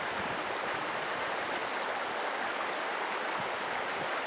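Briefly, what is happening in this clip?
Shallow mountain stream rushing over rocks and pebbles, a steady even rush of water.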